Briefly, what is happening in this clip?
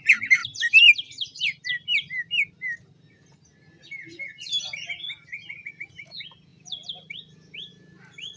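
Caged male greater green leafbird (cucak ijo) singing in phrases of fast, sharp, repeated notes, with short pauses between phrases.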